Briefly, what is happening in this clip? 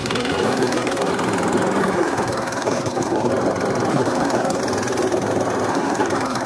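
Engine of an amphibious motorized tow unit (motobuksirovshik) running steadily and loudly as the machine drives through brush.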